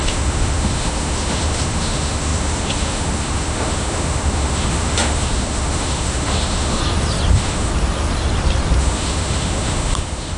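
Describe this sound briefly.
Hoofbeats of a Rocky Mountain Horse filly moving under saddle on arena sand, with a steady low rumble underneath.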